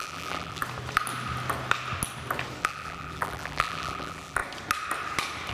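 Table tennis ball clicking sharply off bats and the table, many hits at irregular spacing, several a second, each with a short ring in the echoing hall.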